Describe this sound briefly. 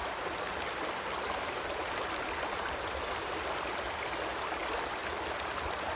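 A creek running: steady, unbroken rushing of flowing water.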